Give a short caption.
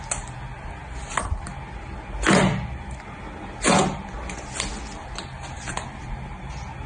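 Slime being kneaded by hand, with scattered clicks and a cluster of crackles.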